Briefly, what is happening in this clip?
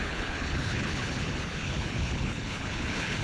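Water rushing and splashing along the hull of a Bavaria 41 Cruiser sailing yacht as she heels and drives through rough waves, with wind buffeting the microphone.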